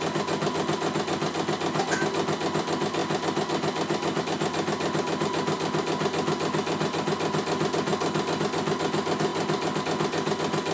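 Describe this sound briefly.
CNY E900 computerized embroidery machine stitching out a design, its needle running in a fast, even run of strokes without pause.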